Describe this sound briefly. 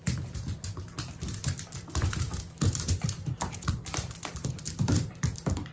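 Irregular clicking and scrabbling on a wooden floor: a Jack Russell terrier puppy's claws skittering as it chases and pounces on a cat teaser toy dragged across the boards.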